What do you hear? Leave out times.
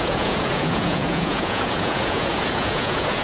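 Fast-flowing river water rushing over rocks in a steady rush.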